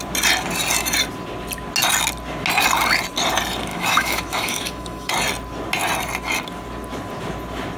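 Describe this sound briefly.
Spoon stirring a thin soy-and-pineapple-juice marinade in a bowl, scraping and clinking against the bowl in irregular spells.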